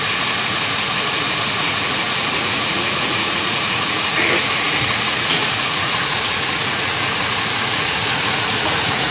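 Steady engine idling under a constant hiss, with two short clicks about four and a half and five and a half seconds in.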